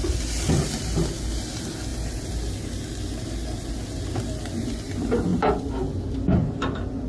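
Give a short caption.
T-bone steaks sizzling steadily on a charcoal grill grate, with light clicks of metal tongs against the grate.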